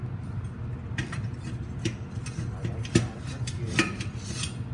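Sharp metal clinks and knocks, the loudest about three seconds in and another about four seconds in, as a casting flask is set into the cradle on the arm of a centrifugal casting machine. A steady low hum runs under them.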